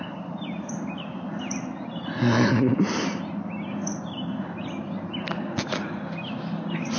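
Small birds chirping in many short, quick chirps. A short low vocal sound comes about two seconds in, and a few sharp handling clicks come near the end.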